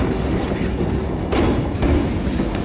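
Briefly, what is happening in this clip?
Caboose and ore cars of a shoved train rolling through a rail yard, heard from the caboose at the leading end: a steady rumble of wheels on the track with clicks over rail joints and switches.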